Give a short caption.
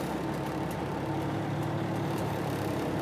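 Fire truck engine running, heard from inside the cab as the truck drives.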